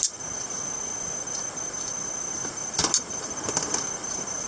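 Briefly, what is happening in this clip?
Spring-loaded mechanisms of Italian stiletto automatic knives giving sharp metallic clicks as the blades are fired and locked.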